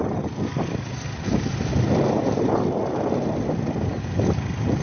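A small motorcycle running along a road while being ridden, its engine sound mixed with uneven wind noise on the microphone.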